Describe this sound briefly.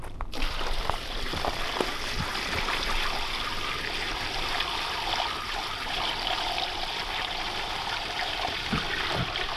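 Diesel fuel pouring in a steady splashing stream from a plastic fuel jug into a plastic tub over greasy drive chains and sprockets.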